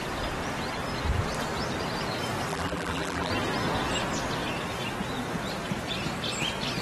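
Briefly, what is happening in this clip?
Steady rain falling through the woods.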